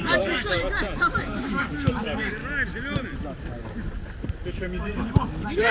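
Footballers' voices calling and shouting across a grass pitch during a passing drill, with a few sharp thuds of a football being kicked, one near the start, one a little before halfway and one near the end.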